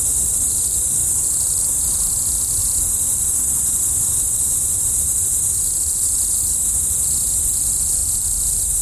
route col du Chat, Bourdeau, France - Tutti insectes
Dans la première épingle de la route du col du Chat à Bourdeau, insectes dans le talus et les arbres au crépuscule, avion, quelques véhicules. Enregistreur Tascam DAP1 DAT, extrait d'un CDR gravé en 2006.